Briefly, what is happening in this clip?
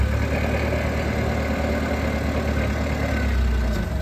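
Nissan LPG forklift running.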